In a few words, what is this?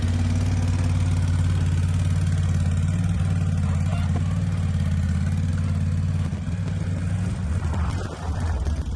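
ATV engine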